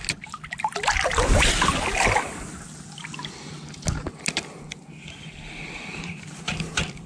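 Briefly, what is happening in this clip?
Shallow water sloshing and trickling around a wading angler, with a few sharp clicks from a spinning reel as a lure is cast and reeled in.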